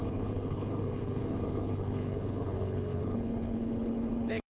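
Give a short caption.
Aprilia RS660's 659 cc parallel-twin engine running at steady cruising speed, heard from the rider's seat with wind rush.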